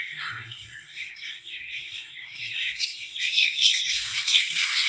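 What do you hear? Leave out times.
A busy chorus of birds chirping, many short tweets overlapping one another.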